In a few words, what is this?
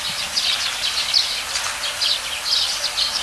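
wildlife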